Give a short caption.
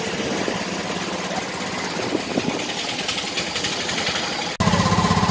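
Outdoor street background with people's voices and passing traffic.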